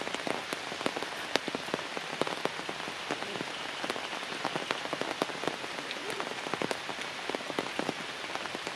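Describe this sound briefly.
Steady rain falling on forest leaves and branches, a continuous hiss dotted with many separate drop hits.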